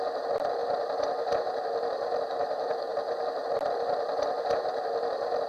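A front-wheel-drive car driven through a turn, with a steady engine and road drone and a few faint, sharp clicks from the front end: the clicking typical of a worn outboard CV joint.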